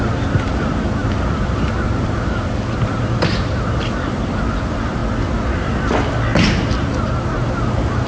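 Birds calling over and over in the background above a steady low hum, with one sharp knock about six and a half seconds in.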